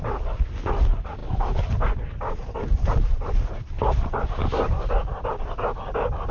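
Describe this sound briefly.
Blood-trailing dog at a bayed, wounded buck.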